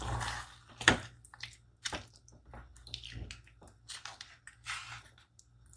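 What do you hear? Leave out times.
Silicone spatula stirring and whipping thick mashed potatoes in a pot: soft squelching and scraping, broken by short taps of the spatula against the pot.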